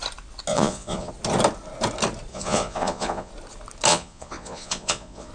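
Hard plastic toy parts clicking and tapping as 3D-printed armour pieces are handled and fitted onto a transforming robot figure. Sharper clicks come about half a second in and again about three and a half seconds in.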